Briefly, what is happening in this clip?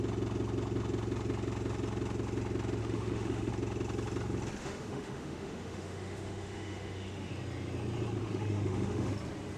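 Diesel engine of a WS65 double-decker bus idling with a steady, even throb, heard from inside the passenger saloon.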